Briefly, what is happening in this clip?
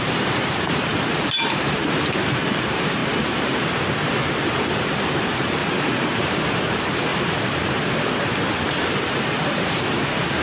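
Steady, even rushing hiss like running water.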